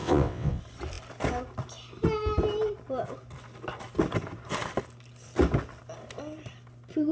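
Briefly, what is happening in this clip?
Squishy toys and their packaging being handled and put away: rustling, crinkling plastic and a run of short knocks.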